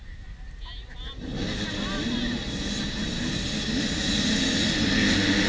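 A pack of mini-class dirt bikes setting off from a race start: many small engines revving together, coming in about one and a half seconds in and growing steadily louder as they approach.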